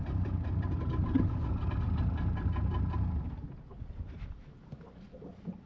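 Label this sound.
outboard motor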